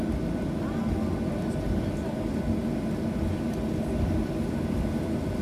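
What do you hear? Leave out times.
Cabin noise of a Boeing 737-800 taxiing after landing: its CFM56 engines running at idle with a steady low rumble and a faint steady whine.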